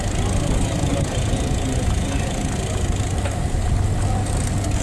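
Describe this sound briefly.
A bicycle rolling over stone paving: steady rolling and riding noise.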